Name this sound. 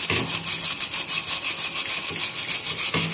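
scrubbing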